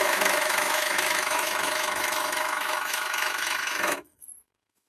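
Hydraulic press running steadily as its ram comes down and flattens a PVC pipe: a dense mechanical noise with a steady hum under it. It starts suddenly just after the start and cuts off abruptly about a second before the end.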